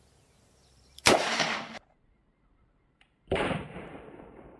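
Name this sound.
revolver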